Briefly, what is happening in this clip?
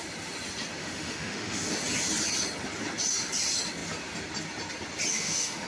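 Covered freight wagons rolling past at speed, a steady rumble and rattle of wheels on the rails, with brief high-pitched bursts from the wheels several times.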